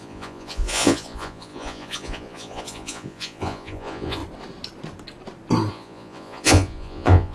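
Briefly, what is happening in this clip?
Eating at a table: chewing with small clicks of chopsticks and tableware.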